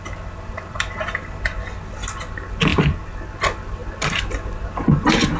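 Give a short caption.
Trading cards being handled and sorted by hand, with scattered light clicks and taps of card stock, a few of them sharper.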